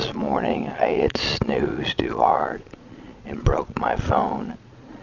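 A person whispering close to the microphone, reading a story aloud in short phrases, with a brief pause a little past halfway and another near the end.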